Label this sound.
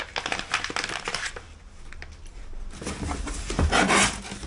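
plastic bag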